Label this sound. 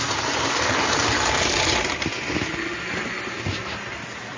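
model train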